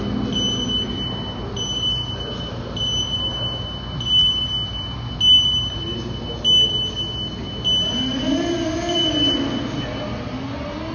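Warning beeper on a Global AGV automated pallet stacker: one high-pitched beep repeating roughly once a second while the vehicle travels, stopping about nine and a half seconds in.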